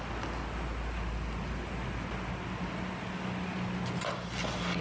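Craft knife blade cutting a curve through a paper print on a cutting mat, with a sharp tick a little after four seconds and a short scrape of blade and paper just before the end. A steady low hum runs underneath.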